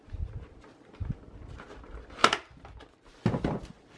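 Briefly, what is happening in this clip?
Small cardboard CPU box being opened by hand: flaps lifted and a paper insert slid out, giving scattered rustles, scrapes and light taps.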